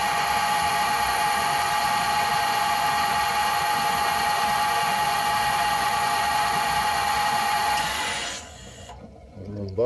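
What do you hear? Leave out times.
Metal lathe running under power with its gears and leadscrew driving a thread-cutting pass on an M40x1.5 thread: a steady gear whine made of several tones.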